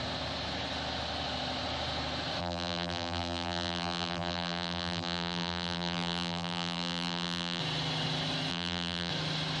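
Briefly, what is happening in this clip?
Large engines idling, a steady low hum.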